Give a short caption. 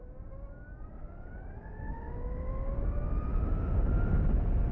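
2022 Zero SR electric motorcycle accelerating hard in sport mode.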